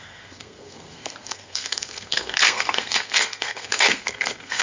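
The plastic wrapper of a Teamcoach AFL trading-card pack being torn open and crinkled in the hands: quiet at first, then a dense run of crackling from a little under two seconds in.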